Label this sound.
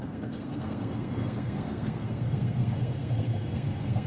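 train whistle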